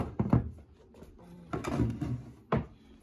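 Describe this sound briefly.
Wooden cabinet doors being handled: two sharp knocks close together, a scraping rattle.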